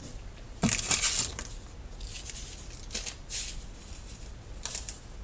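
A wrapper being torn open and crinkled by hand: one loud rip about half a second in, then several shorter crinkles.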